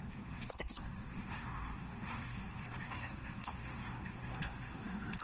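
Caged blerengan, a small olive-and-yellow warbler, giving short, very high, sharp chirps: a quick burst of three about half a second in, then single chirps a little before the middle and again near the end.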